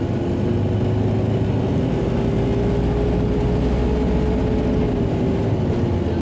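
An Optare Solo SR single-deck bus on the move, heard from inside the cabin: steady engine and road rumble. Over it runs a whine that climbs slightly, then drops back a little about four and a half to five and a half seconds in.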